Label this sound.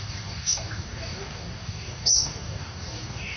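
animal call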